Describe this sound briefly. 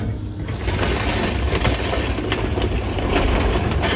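Komatsu 200's diesel engine running steadily under load.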